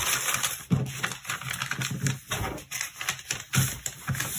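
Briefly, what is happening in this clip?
Origami paper rustling and crinkling as it is folded and pressed by hand, in irregular bursts.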